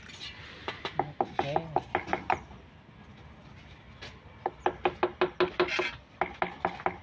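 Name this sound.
tile tapping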